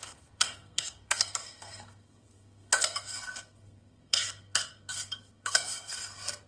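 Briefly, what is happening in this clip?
Metal spoon scraping and knocking against the inside of a stainless steel saucepan as mashed potato is scraped out into a bowl.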